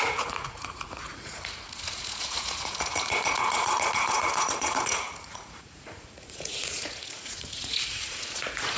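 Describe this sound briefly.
Hands kneading and folding glossy slime mixed with foam beads and glitter, giving irregular crackles and sharp pops.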